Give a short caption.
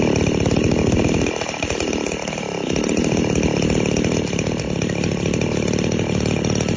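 Two-stroke engine of a STIHL FS 3001 brush cutter, just pull-started, running with a crisp sound.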